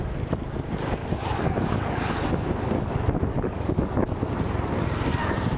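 Wind buffeting the microphone of a camera on a moving bike: a steady rushing noise, with vehicle running noise underneath.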